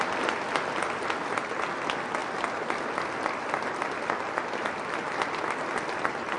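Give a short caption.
A large audience applauding steadily.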